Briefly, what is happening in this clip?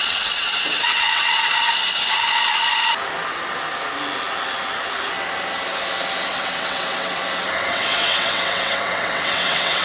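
A scroll saw with a fine blade cutting thin brass plate along a paper pattern.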